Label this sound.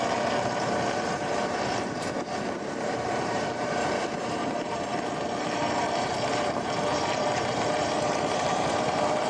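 ship engine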